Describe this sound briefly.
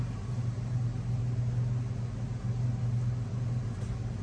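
Steady low machine hum of commercial kitchen equipment.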